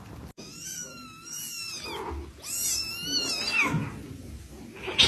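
A kitten mewing in two runs of high-pitched, wavering mews. Near the end comes a short, rough, noisy burst, the loudest moment.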